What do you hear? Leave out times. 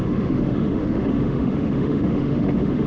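Steady engine and road drone of a vehicle driving through snow, heard from inside the cab.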